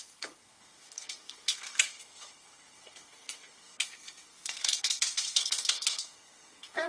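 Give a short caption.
Small paper packet of baking powder being torn open and crinkled: scattered crisp crackles.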